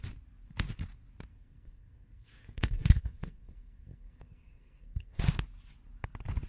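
Irregular handling noises: scattered clicks and knocks with short rustling bursts, the loudest about three seconds in and another about five and a half seconds in.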